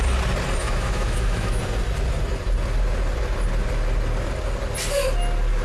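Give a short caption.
Cummins diesel engine of a 2005 Autocar Xpeditor garbage truck, heard from inside the cab while driving.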